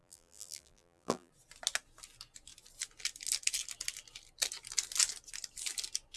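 Trading cards and their clear plastic being handled: a run of quick, scratchy rustles and crinkles of plastic, with one sharp click a little over a second in.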